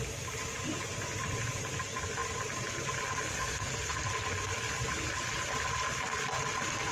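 Paneer cubes sizzling gently in hot desi ghee in a frying pan, the sizzle and fine crackling growing steadily louder as more cubes go in.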